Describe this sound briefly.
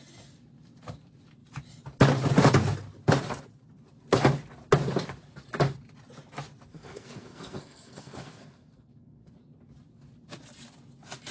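Plastic stretch wrap crackling and a cardboard shipping carton scraping and knocking as a wrapped portable shampoo bowl is pulled out of its box and handled. Irregular crackles and thumps.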